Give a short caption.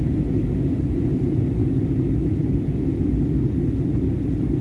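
Steady low roar of jet engines and rushing air heard inside a jet airliner's cabin on approach for landing.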